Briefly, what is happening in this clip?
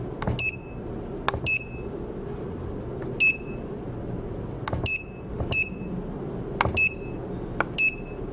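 Touchscreen key beeps from an IPL/SHR beauty machine's control panel as its on-screen buttons are tapped.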